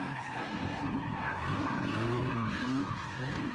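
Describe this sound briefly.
Car tyres squealing without a break through burnouts and donuts, the squeal wavering up and down in pitch. Under it the engines rev up and down again and again.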